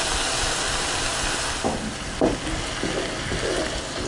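Pizza sauce sizzling as it hits a hot skillet of browned sausage, peppers and onions, with the burner just turned off. The sizzle fades after about two seconds, with a single knock about halfway in and soft stirring after.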